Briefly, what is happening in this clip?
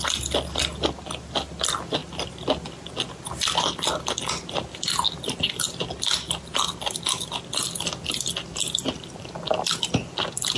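Close-miked eating sounds.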